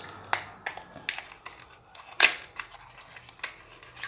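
Small paperboard nail-polish box being opened by hand: a series of light clicks and taps as the cardboard flaps are worked open, the sharpest about two and a half seconds in.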